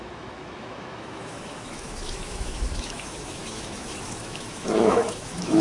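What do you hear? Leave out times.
Water from a stone fountain's spout running and splashing into its basin, a steady rushing trickle.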